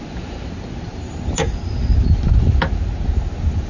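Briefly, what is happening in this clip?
3D-printed plastic cable clips snapping into a metal L-track rail: five sharp clicks.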